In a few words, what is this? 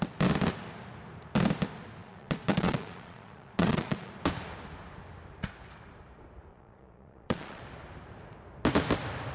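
fireworks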